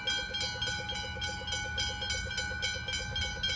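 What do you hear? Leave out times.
Railway level-crossing warning bells ringing fast and continuously as the flashing lights come on, signalling an approaching train.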